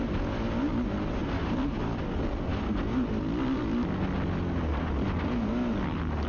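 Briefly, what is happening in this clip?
Yamaha YFZ450R's single-cylinder four-stroke engine under race throttle, heard from an onboard camera on the quad; the engine pitch keeps rising and falling as the rider works the throttle and gears.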